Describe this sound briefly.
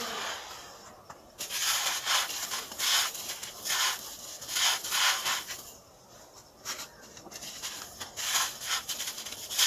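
Dry sand scooped, squeezed and crumbled by hand, the grains crunching and trickling through the fingers in repeated gritty bursts, with brief pauses between handfuls.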